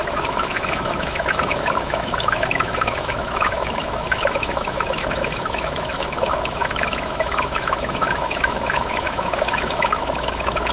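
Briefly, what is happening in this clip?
River water trickling and lapping at the bank, a steady stream of small splashes. Faint short high chirps from birds come through a few times.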